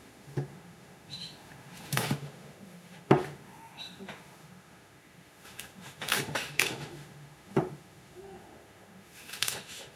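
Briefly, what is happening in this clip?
Steel cleaver chopping bone-in roasted rat on a thick wooden chopping block: about a dozen sharp, irregular chops.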